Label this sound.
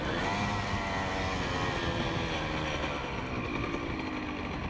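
dirt bike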